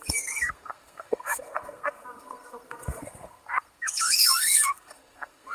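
Asian palm civet kits squealing: three bouts of high, wavering calls that rise and fall in pitch, the longest and loudest about four seconds in, with scattered knocks and scrapes between them.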